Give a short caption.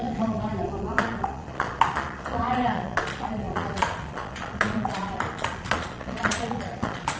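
Table tennis ball being hit back and forth.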